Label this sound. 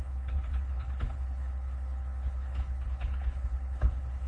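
computer keyboard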